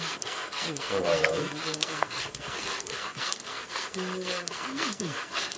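Vine fire thong sawn rapidly back and forth against a split wooden stick held on a coconut husk, in rhythmic rasping strokes about four a second: friction fire-making, the wood heating enough to smoke.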